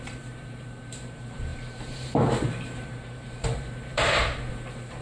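Two loud knocks about two seconds apart, each dying away quickly, with a fainter click between them.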